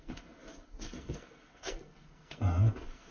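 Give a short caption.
Footsteps and scattered knocks on the old wooden floors and furniture of a house, at irregular intervals.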